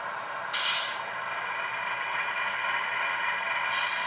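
Model GE ET44AC diesel locomotive with a LokSound sound decoder, playing its diesel engine running sound while straining against a pull meter during a drawbar pull test. The sound steps up about a second in.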